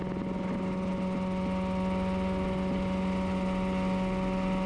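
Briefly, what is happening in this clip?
Mirocopter SCH-2A coaxial ultralight helicopter in cruise flight, its engine and rotors running steadily. The drone is constant, with a strong low hum and several steady higher tones over a rushing haze, heard from the open seat.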